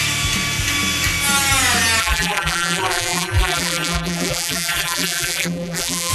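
Angle grinder grinding the steel of a Mk2 Ford Escort's rear bodywork. Its whine sags deeply in pitch about two-thirds of the way through as the disc is pressed into the metal, then picks back up. It cuts out briefly near the end and spins up again.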